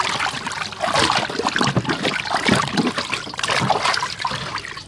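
Water splashing and sloshing in a large steel basin as several pairs of hands rub and rinse whole raw chickens, in irregular splashes that ease off toward the end.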